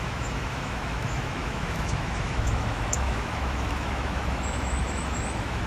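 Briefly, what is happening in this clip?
Steady rain falling on leaves, with a low rumble underneath.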